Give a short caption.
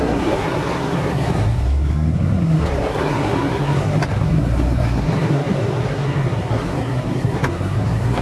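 Jeep Grand Cherokee WJ's engine under load, crawling up a steep sandy slope, its low note rising and falling again and again as the throttle is worked.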